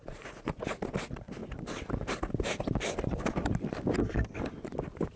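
Irregular knocks and clicks of handling against the side of a fishing boat as a northern pike is lowered over the gunwale for release, with a louder thump about four seconds in.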